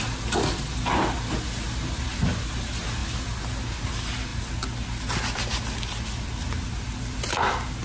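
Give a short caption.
Chef's knife cutting through an onion onto a wooden cutting board.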